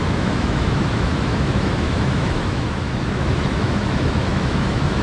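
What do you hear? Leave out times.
Steady rushing of flowing river water, a loud, even noise with no breaks.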